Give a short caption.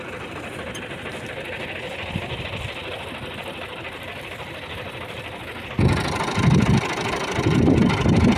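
Tractor's diesel engine running steadily.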